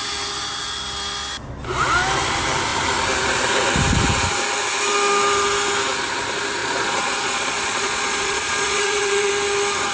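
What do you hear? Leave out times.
DeWalt 60-volt battery chainsaw running, its chain cutting into a tree stump, steady throughout.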